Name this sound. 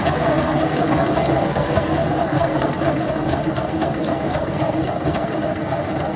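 Stirling engine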